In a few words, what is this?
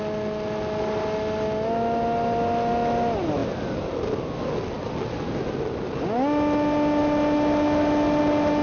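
model aircraft motor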